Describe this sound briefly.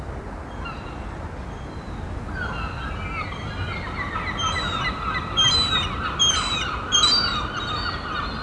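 A flock of birds calling.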